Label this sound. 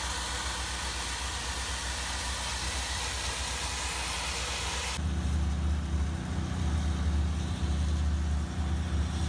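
water jetter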